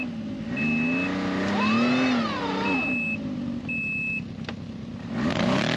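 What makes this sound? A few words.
snowmobile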